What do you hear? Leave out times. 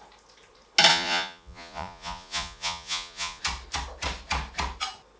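Chef's knife chopping parsley on a wooden cutting board.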